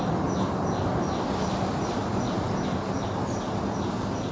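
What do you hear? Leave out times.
A small bird chirping in quick runs of short, high notes, each dropping slightly in pitch, over a steady outdoor background hiss.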